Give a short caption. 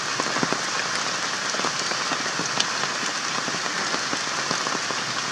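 Steady patter of rain, with many scattered sharper drop ticks.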